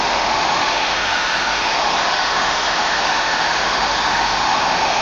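An older Sears Craftsman dual-motion orbital sander running free in the air with no pad fitted: a loud, steady whirring hiss with a faint low hum beneath it. The sander is in working order.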